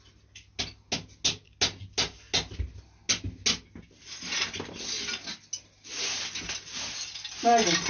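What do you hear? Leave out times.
Straw hand broom sweeping a bare earth floor: a string of separate, scratchy strokes.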